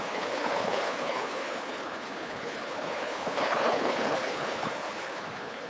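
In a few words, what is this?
ocean waves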